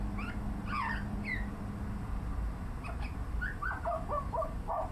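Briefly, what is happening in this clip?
Australian magpie singing.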